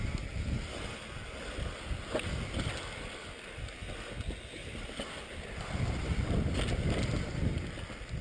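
Wind buffeting a helmet-mounted camera microphone as a mountain bike rolls fast down a dirt trail: a steady low rumble with tyre and frame rattle, and a few sharp clicks, one about two seconds in and several near the end.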